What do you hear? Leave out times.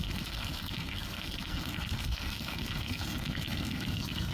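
Vegetable slices frying in hot oil in a shallow pan over a wood fire.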